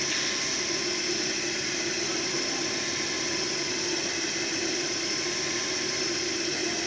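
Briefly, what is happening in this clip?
DeltaWASP 20 40 Turbo2 delta 3D printer printing at high speed. Its stepper motors give a steady, busy whir as the print head darts rapidly back and forth laying down infill.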